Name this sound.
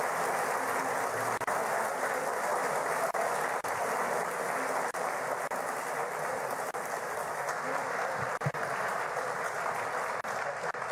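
applause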